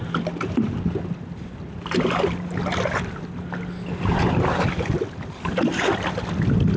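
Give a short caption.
Water lapping and sloshing against the hull of a small fishing boat in irregular swells, with wind on the microphone and a faint steady hum underneath.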